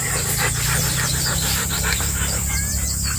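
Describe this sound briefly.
Siberian husky panting in a quick, even rhythm of breaths, over a faint, steady low hum.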